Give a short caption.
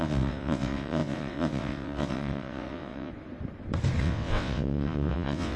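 Aerial firework shells bursting in quick, irregular succession: dozens of sharp bangs over a continuous low rumble of echoes.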